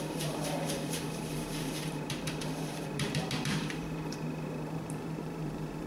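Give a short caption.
Soaped makeup brush bristles scrubbed in circles on a plastic plate, a soft scratchy swishing.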